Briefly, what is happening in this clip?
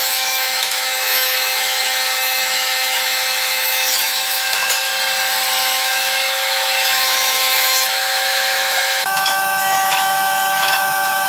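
Industrial thickness planer running with a steady whine over the hiss of a pine board being planed.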